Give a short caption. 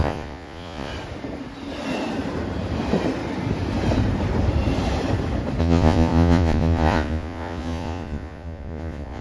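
BNSF double-stack intermodal container train running past, its wheels clattering with sharp clacks.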